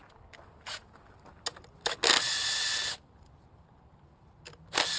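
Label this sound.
impact wrench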